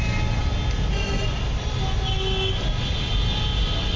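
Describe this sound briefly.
Busy street traffic: a steady low rumble of vehicles with horns tooting and held over it, and voices in the background.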